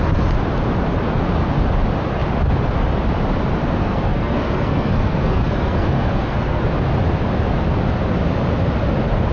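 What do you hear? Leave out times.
Steady rushing outdoor noise of wind and distant ocean surf, with a low rumble from wind on the microphone.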